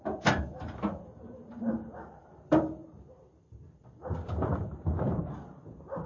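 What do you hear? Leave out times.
Irregular knocks, clanks and scraping as a rusty steel-deck push mower is dragged across and lifted out of a pickup truck's metal bed, its deck and wheels banging on the bed.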